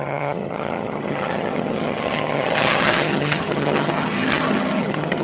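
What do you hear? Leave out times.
Yamaha YZ250 two-stroke dirt bike engine revving and shifting as it rides around, its pitch rising and falling again and again.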